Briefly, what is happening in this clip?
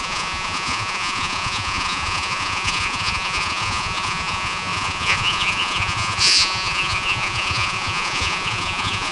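Outdoor morning ambience: steady background hiss.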